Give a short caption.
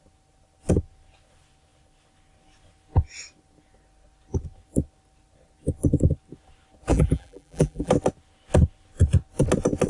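Typing on a computer keyboard: irregular keystrokes in quick flurries separated by short pauses. A faint steady hum runs underneath.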